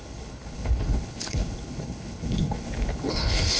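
A man's breathing picked up close on his microphone: a quick, sharp breath just after the start and a longer hissing breath near the end, with a few soft low thumps in between.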